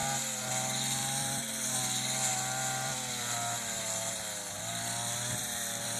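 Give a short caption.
Petrol brush cutter running and cutting through tall grass.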